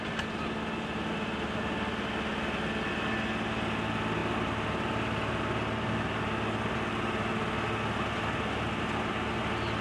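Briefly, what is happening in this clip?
Green utility tractor's engine running steadily at a constant low speed as it drives along a gravel farm track.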